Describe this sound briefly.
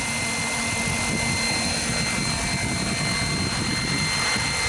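Radio-controlled scale Bell 222 model helicopter (Hirobo Sceadu mechanics) spooling up from a standstill.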